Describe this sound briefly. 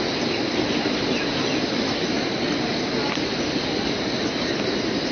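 Outdoor rural ambience: a steady high insect drone over a soft, even hiss.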